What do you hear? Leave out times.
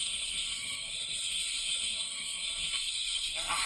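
Dirt bike engine running at low revs, a fast even pulsing under a steady hiss, as the bike creeps forward.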